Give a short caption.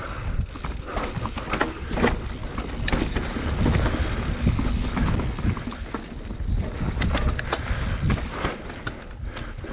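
Mountain bike descending a dirt trail: wind rumbling on the camera microphone over tyres on dirt and rock and the rattle and knock of the bike over bumps.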